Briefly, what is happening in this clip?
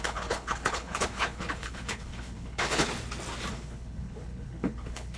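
Foil-wrapped trading-card boxes being handled: irregular crinkling of the foil wrap with light clicks and knocks, over a steady low hum.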